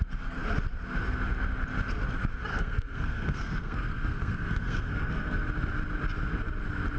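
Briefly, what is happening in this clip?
Jet ski engine running under way, its pitch wavering up and down with the throttle, with wind rumbling on the microphone.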